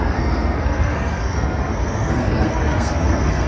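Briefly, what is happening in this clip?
Steady low rumble of road traffic, with faint high chirps above it.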